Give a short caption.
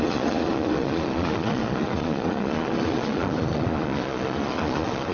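New York City Subway R46 train pulling out of the station.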